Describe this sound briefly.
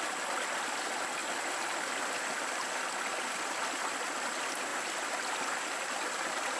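Shallow rocky stream running steadily, water spilling over a small cascade between boulders into a pool: an even, unbroken rush with little low rumble.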